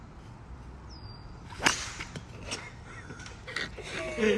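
A golf driver striking a ball off the tee: one sharp crack about one and a half seconds in.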